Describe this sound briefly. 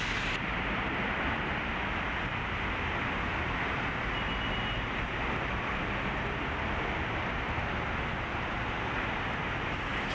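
Steady, loud city road traffic: heavy trucks and cars passing close by with engine rumble and tyre noise.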